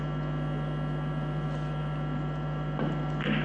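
A steady electrical hum runs under the quiet hall. Near the end come two sharp clicks about half a second apart: a cue tip striking the cue ball on a three-cushion carom table, then a ball contact as the shot plays.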